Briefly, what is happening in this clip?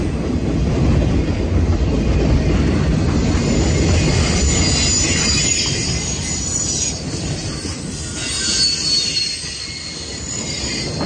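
Freight cars of a CSX maintenance-of-way rail train rolling past at close range, wheels rumbling and clattering on the rails.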